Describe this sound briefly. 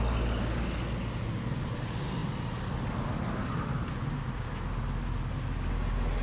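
Street traffic: motor vehicles driving past, their engines running over steady road noise that rises and falls as they come and go.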